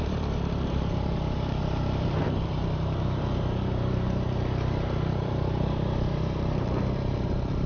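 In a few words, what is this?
motorcycle engine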